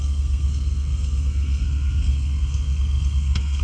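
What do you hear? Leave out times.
Panasonic refrigerator's automatic ice maker filling its tray with water, with a steady low hum throughout.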